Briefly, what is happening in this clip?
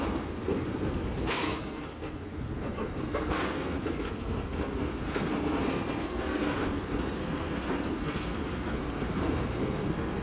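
Freight train tank cars rolling past: a steady rumble of steel wheels on rail with clickety-clack over the rail joints.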